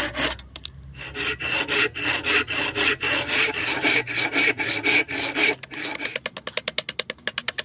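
Handsaw cutting through a padauk blank held in a vise, in steady back-and-forth strokes of about three a second, with a short pause about half a second in. From about six and a half seconds in, this gives way to quicker, lighter strikes of a large knife blade chopping out the waste between saw kerfs.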